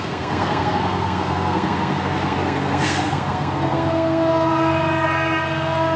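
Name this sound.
locomotive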